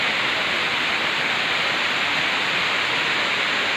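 Steady rushing of falling water from a waterfall, an even hiss with no breaks.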